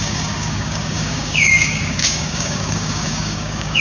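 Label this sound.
monkey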